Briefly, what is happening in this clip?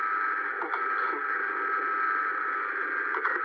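A poor-quality recording of a telephone call: voices heard through a narrow, tinny phone line, hard to make out, under steady hiss and a few constant whining tones from the line.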